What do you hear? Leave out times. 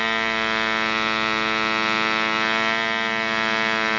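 Mills 1.3 cc vintage model diesel engine turning a propeller, running at a steady high pitch.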